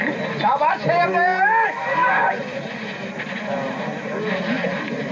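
Men's voices calling out loudly over a crowd, in drawn-out calls that rise and fall in pitch, in a burst between about one and two and a half seconds in and again near the end, with a lower steady background of crowd noise between.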